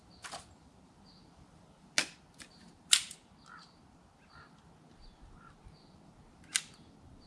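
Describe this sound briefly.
CO2 pellet pistol firing a string of shots.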